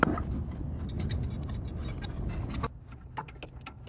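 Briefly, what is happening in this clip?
Fan belt being worked off the pulleys of a Cummins ISX15 diesel with the belt tensioner levered back.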